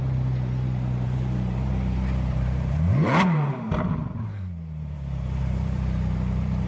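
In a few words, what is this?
car engine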